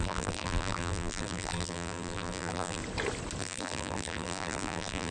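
Hands squelching and splashing through wet mud and shallow water while feeling for catfish: a scatter of small wet splats and clicks, with one louder splat a little before four seconds in.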